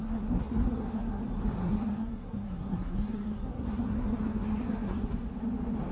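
Hong Kong double-decker tram running along its street track, heard from inside on the upper deck: a steady rumble with a low hum.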